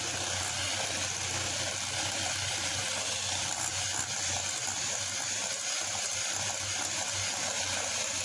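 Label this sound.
hand mixer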